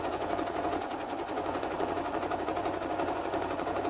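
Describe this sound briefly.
Electric home sewing machine stitching a zigzag along the edge of knit fabric.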